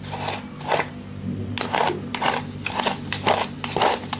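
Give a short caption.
Plastic knife cutting and scraping kinetic sand in a plastic tub.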